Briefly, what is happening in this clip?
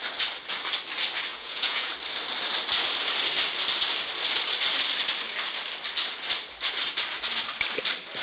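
Many sheets of paper rustling and flapping in a group's hands, with low voices of the group underneath.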